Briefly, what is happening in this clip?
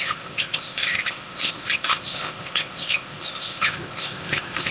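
Stripe-throated bulbuls calling.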